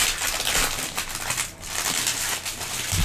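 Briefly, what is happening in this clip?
Foil Topps Chrome trading-card pack wrappers crinkling and tearing as packs are ripped open and handled, with many small sharp clicks and rustles.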